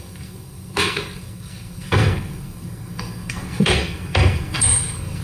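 About five sharp metallic clanks of a tyre lever and steel wheel rim against a tyre-changer machine, as a small tyre's bead is worked over the rim. The last clank has a short high ring.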